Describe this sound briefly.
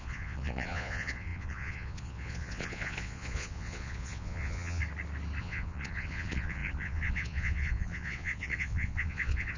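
A flock of mallards calling.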